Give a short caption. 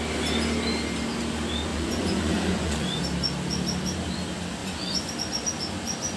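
Caged canaries chirping: many short, high chirps, one after another, over a low steady hum.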